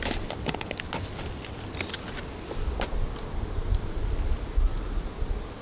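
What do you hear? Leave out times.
Plastic meal packaging crinkling and rustling as it is handled and its inner bag pulled out, with scattered sharp clicks and crackles throughout.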